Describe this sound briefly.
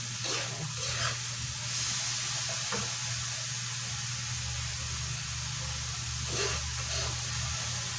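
Pork frying and sizzling in a wok, with a metal ladle scraping and clinking against the pan as it is stirred in spells of quick strokes.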